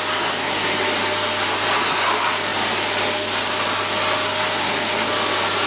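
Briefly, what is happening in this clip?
Canister vacuum cleaner running steadily, with a high whine over its motor noise, as its floor nozzle is drawn over a German shepherd's fur.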